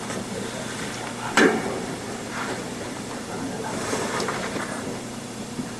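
Hissy, muffled playback of a covert body-wire recording: a steady noise bed with faint, indistinct voices a little past the middle, and one sharp click about one and a half seconds in.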